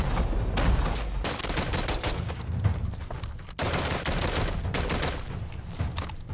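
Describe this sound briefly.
AR-15 rifle firing a string of shots in quick succession, with the reports running close together.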